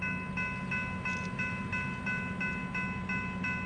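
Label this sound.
crossing bell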